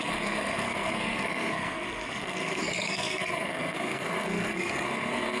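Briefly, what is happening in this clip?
Go-kart engine heard from the driver's seat, its pitch rising and falling as it revs up and eases off through the corners.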